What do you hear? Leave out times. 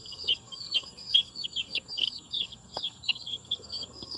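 A boxful of day-old white-crested black Polish chicks peeping constantly, many short falling peeps overlapping in a dense chorus.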